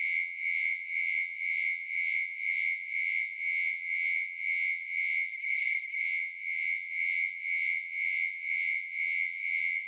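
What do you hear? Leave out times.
Crickets chirping in a steady, regular rhythm, one high even tone repeating without a break.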